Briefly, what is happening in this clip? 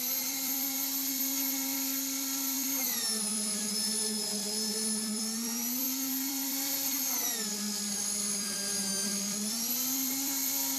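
Concrete needle vibrator's motor running at high speed as a steady whine.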